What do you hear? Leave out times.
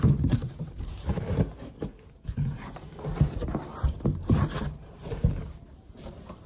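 A cardboard box being opened by hand.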